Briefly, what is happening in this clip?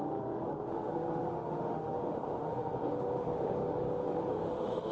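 Yamaha Exciter 150 motorcycle's single-cylinder four-stroke engine running at a steady speed while riding, holding an even note.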